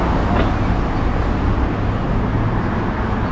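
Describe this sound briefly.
Steady road traffic noise: a continuous low rumble of vehicles running by.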